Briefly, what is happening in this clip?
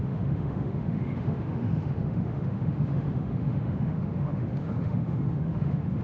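Steady low rumble of harbour-side outdoor ambience, with no distinct events.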